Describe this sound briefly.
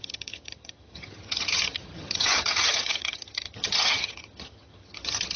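Hands squeezing and tearing soft white marshmallow-shaped slime cubes.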